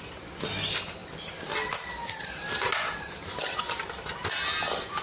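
Hands kneading soft wheat-flour dough in a stainless steel bowl: the dough is pressed and folded, with scattered soft knocks of hands and dough against the bowl.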